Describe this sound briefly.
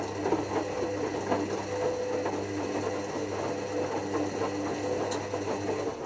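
Hoover WDYNS654D washer-dryer's drum turning during the first rinse of a cotton cycle: a steady motor hum over the churn of the wet laundry in the drum.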